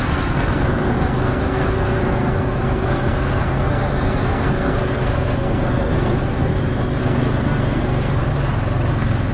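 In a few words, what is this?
ATV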